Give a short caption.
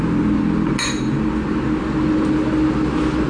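A cut-glass bowl lid being handled, giving about half a dozen separate sharp glass clinks, over a low steady background hum.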